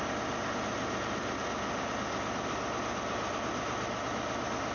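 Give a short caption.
Class 43 HST diesel power car idling steadily, heard up close at the platform.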